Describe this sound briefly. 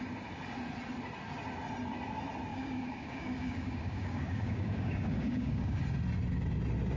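Avantika Express passing at about 100 km/h. The locomotive horn gives a short blast.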